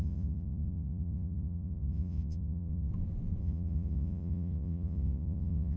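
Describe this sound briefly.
Steady low rumble of a moving car heard from inside the cabin: engine and tyre noise on the road, with a few faint clicks.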